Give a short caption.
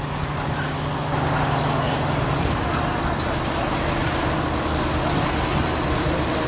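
1928 Plymouth gasoline locomotive's engine running steadily with a low hum as it hauls narrow gauge passenger cars past.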